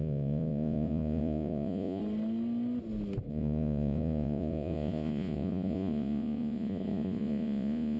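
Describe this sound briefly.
Car engine under hard acceleration from a standing start, heard from inside the cabin.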